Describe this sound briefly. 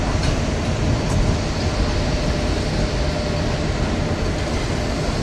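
CR200J train's green passenger coaches rolling slowly past: a steady rumble of wheels on rails, with a faint steady hum.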